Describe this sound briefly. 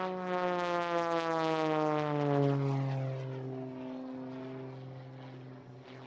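Extra 330SC aerobatic plane's propeller and six-cylinder Lycoming engine passing by.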